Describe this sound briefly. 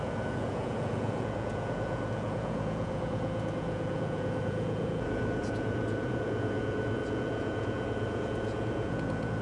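Cirrus SR22T's turbocharged six-cylinder engine idling on the ground, heard from inside the cabin.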